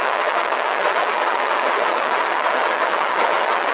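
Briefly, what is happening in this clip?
Fast-flowing water rushing steadily, an even unbroken noise with no change in strength.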